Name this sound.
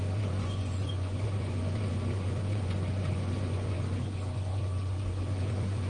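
drill press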